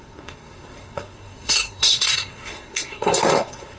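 Metal hand tools clinking and clattering together as a wrench is picked out of a pile: a few faint ticks, then a burst of sharp clanks in the middle, and a longer rattle near the end.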